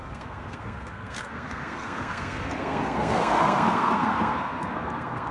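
A car driving past on the street: its road noise swells to its loudest about four seconds in, then fades away.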